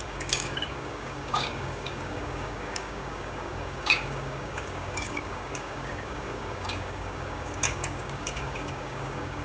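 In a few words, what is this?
mixer jar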